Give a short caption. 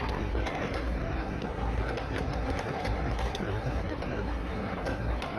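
Model train running on its track: a steady rumble of motor and wheels with faint, irregular clicks, under steady background noise.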